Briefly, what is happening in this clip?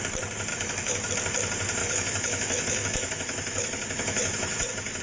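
Singer 237 zigzag sewing machine running steadily, stitching a zigzag through several layers of denim, with a fast, even clatter of needle and feed.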